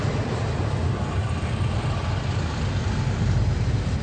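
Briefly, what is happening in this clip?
CSX double-stack intermodal freight train passing close by: a steady rumble and clatter of steel wheels on the rails from the container well cars.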